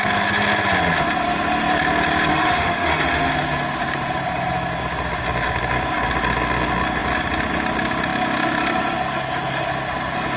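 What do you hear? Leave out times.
Boat engine running.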